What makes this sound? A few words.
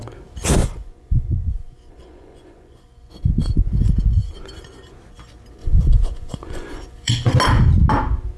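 hand file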